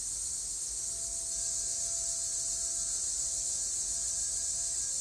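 Steady high hiss with a faint steady hum underneath, the recording's own background noise; no other sound.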